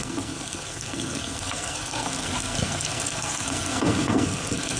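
Chicken karaage deep-frying in a steel pot of hot oil: a steady sizzle with many fine crackling pops. Two sharp taps stand out about four seconds in.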